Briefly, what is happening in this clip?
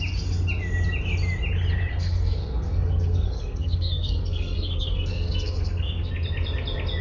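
Several songbirds singing and calling over one another.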